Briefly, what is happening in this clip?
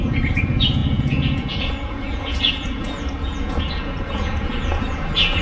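Birds chirping.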